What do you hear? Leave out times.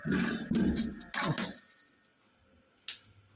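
Stainless-steel utensils clattering and clinking as they are handled.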